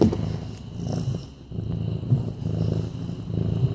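Kitten purring steadily while being petted, the low purr pulsing in cycles with a short lull about one and a half seconds in. A brief knock about a quarter of a second in.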